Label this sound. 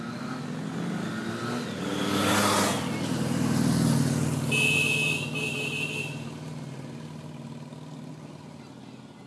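motorcycles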